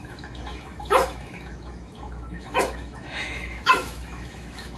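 A pet's short, high-pitched calls, four of them spaced one to two seconds apart, over a steady low hum.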